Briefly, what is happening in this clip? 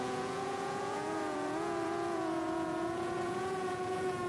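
Motors and propellers of a 4-inch FPV quadcopter (HGLRC 1303.5 4500kv brushless motors), heard from its onboard camera.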